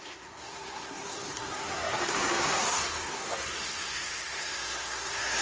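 A motor vehicle passing close by, its noise swelling to a peak about halfway through and then fading, with a low engine hum beneath; a second vehicle rises near the end.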